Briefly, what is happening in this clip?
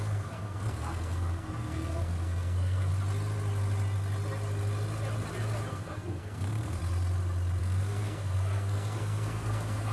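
Longtail boat's engine running steadily under way.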